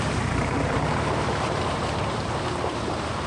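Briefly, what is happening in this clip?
Off-road vehicle engines, a 4WD and quad bikes, running under load as they drive through a muddy boghole track.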